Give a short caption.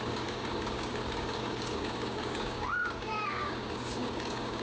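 A steady low hum and hiss.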